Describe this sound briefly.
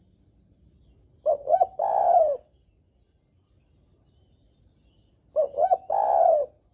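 Spotted dove (tekukur) cooing.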